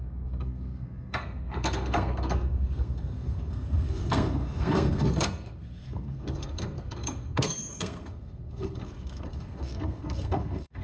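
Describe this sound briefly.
Ratchet wrench clicking in irregular runs as a seat-belt mounting bolt is worked loose, with knocks of metal tools.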